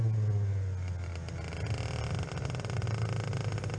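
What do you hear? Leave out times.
IAME X30 125cc two-stroke kart engine heard from onboard, its revs falling steadily as the kart slows off the track.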